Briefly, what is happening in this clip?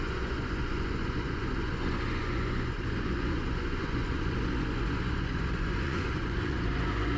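BMW S1000R inline-four motorcycle engine running at low city speed under wind noise.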